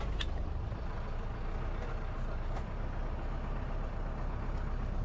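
A motorhome under way: steady engine and road rumble.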